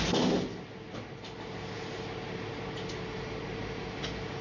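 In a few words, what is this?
shipping container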